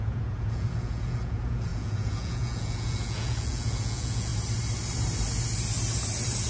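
Compressed air hissing and growing steadily louder as the supply valve is opened to pressurize the turbo intake for a boost leak test. The air is escaping around the turbo inlet clamp.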